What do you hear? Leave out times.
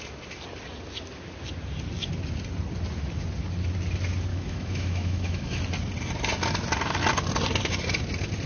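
Ocean surf breaking and washing on the shore, with wind rumbling on the microphone.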